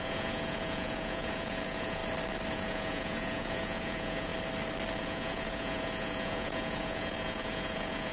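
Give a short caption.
Helicopter noise heard from inside the cabin in flight: a steady drone of engine and rotors with a constant whine.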